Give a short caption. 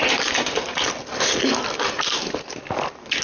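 Close-miked eating: biting and chewing crispy fried chicken and biryani rice, with many irregular crunches and mouth sounds.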